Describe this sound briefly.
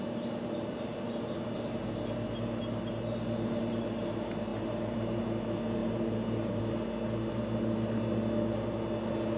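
An engine running steadily with a drone that slowly grows louder, as if drawing closer.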